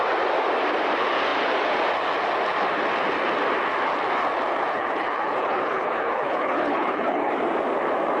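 BAC Concorde's four Rolls-Royce/Snecma Olympus 593 turbojets running at takeoff power as the aircraft lifts off and climbs: a loud, steady jet roar. The higher hiss thins a little over the last few seconds as the aircraft draws away.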